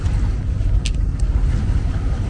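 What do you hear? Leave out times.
Wind buffeting the microphone: a continuous low, gusting rumble, with a couple of faint brief clicks early on.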